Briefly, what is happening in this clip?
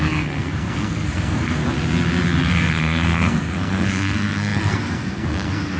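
Several motocross dirt bikes racing on a dirt track, engines revving up and down as they pass, jump and change gear.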